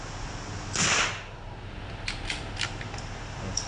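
A single rifle shot about a second in, sharp and loud with a short ringing tail. A few faint light clicks follow over the next two seconds.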